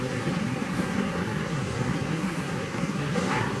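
A steady low hum over an even hiss, unchanging throughout, with no distinct clicks or other events.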